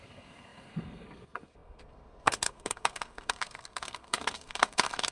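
Car tyre rolling over a row of small plastic tubs, the tubs and lids cracking and snapping under its weight in a quick run of sharp crackles for about three seconds.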